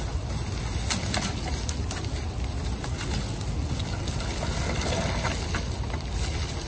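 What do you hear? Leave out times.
Dry fallen leaves crackling and rustling under the wheels of a two-wheeled hive cart and the feet of the person pulling it, over a steady low rumble.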